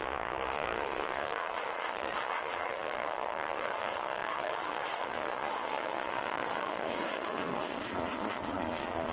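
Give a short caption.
Sukhoi Su-35 fighter's twin turbofan engines giving a loud, steady rush of jet noise as it flies aerobatics.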